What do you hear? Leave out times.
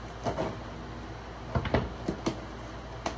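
Knocks and scrapes from a cardboard box being handled as forge burner parts are pulled out of it.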